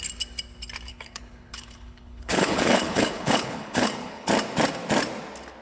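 A few metallic clicks, then about two and a half seconds in a 3/8-inch air impact wrench, driving through a Tite-Reach extension wrench, hammers on a fastener in a string of short bursts for nearly three seconds. The impact is running with the compressor switched off, and the mechanic thinks the air pressure had run low and left it short of force.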